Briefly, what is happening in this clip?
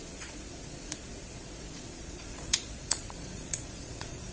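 Foil wrapper and plastic shell of a Kinder Joy egg being handled and pulled open: scattered sharp crinkles and clicks.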